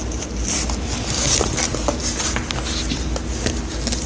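Hands handling a fabric knee stabilizer brace: soft rustling of the fabric and straps with a few light clicks, and a short rustle about one and a half seconds in.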